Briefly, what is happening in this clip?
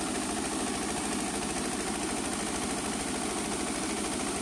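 An old single-cylinder diesel engine catching and running up to speed.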